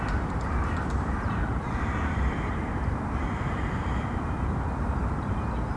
Seraing, Belgique - Abandoned factory
Recorder left alone on the top of the furnaces of this abandoned coke plant. Everything is rusted and very old. General ambiance of the plant, with distant calls from the crows.